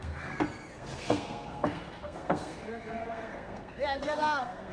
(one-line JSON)
{"title": "Shop, M.J.Phule Market, Lokmanya Tilak Rd, Dhobi Talao, Chhatrapati Shivaji Terminus Area, Fort, Mumbai, Maharashtra, Inde - Crawford Meat Market Bombay", "date": "2003-11-15 10:00:00", "description": "Crawford Meat Market Bombay\nAmbiance intérieur - marché aux viandes", "latitude": "18.95", "longitude": "72.83", "altitude": "9", "timezone": "Asia/Kolkata"}